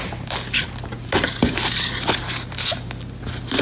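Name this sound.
slime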